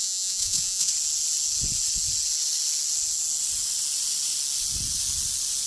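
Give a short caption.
Several rattlesnakes rattling.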